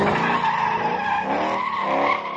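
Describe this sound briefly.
BMW drift car's engine revving hard up and down while its rear tyres squeal and skid through a drift.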